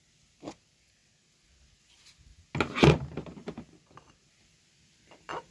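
Handling knocks and a rubbing scrape from a liquid-filled plastic container being moved on a wooden counter, loudest about two and a half seconds in, with a few lighter knocks before and after.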